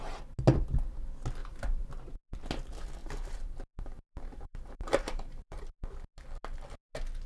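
Plastic wrapper being torn off a 2023 Bowman Chrome baseball card box and crinkled in the hand as the cardboard box is opened: irregular crackles and rustles.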